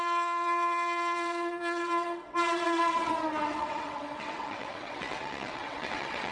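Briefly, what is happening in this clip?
Diesel train running.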